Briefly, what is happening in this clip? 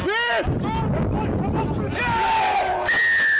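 Several voices shouting on the pitch around a ruck.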